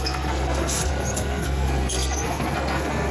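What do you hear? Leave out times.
Komatsu D31P crawler bulldozer's diesel engine running steadily under load, with repeated metallic clanks and squeaks from the steel tracks.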